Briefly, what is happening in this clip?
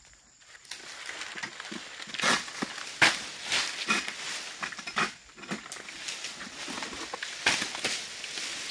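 A long-pole sickle (egrek) hooks and saws at oil palm fronds: a dense rustling and scraping of fronds, with several sharp cracks.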